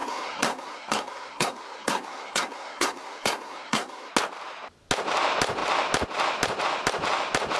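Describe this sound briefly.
A 9mm Glock 19 pistol with a compensator muzzle device being fired in strings.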